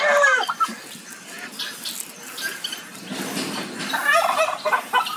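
Mixed poultry and fowl calling: a burst of calls in the first second and another group of calls about four seconds in.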